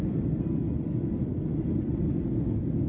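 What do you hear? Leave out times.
Steady cabin noise of a Boeing 737-800 climbing after takeoff: the low rumble of its two CFM56-7B turbofan engines mixed with airflow over the fuselage, heard inside the cabin from a window seat over the wing.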